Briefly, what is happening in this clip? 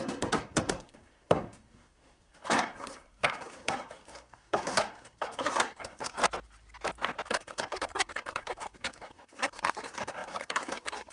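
Irregular clicks, knocks and clatter of a hard plastic drawer cabinet and its drawers being handled.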